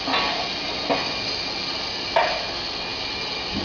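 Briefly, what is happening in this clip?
Steady running noise of an induction forging furnace line with its automatic billet feeder, with a faint high whine. Three sharp metallic clanks of steel billets being set down or knocked together in the feeder.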